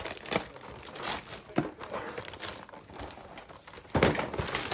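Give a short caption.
Patterned gift wrapping paper being crumpled and torn off by hand, in irregular rustling bursts, with a few sharp knocks of packages being handled.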